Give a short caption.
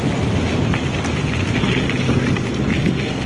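Wind rushing over the microphone, with the rumble of mountain-bike tyres rolling on a gritty road surface and a few light clicks.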